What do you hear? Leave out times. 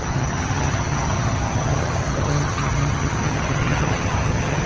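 A motor vehicle engine accelerating.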